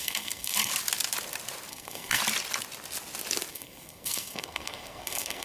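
Evergreen boughs being broken off and gathered by hand: irregular rustling of needles and crackling twigs, with one sharp crack about two seconds in.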